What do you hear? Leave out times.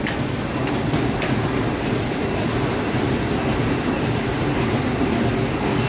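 Automatic lead-edge-feed die-cutting machine running 5-ply corrugated board at about 3900 sheets an hour: a steady, dense mechanical clatter.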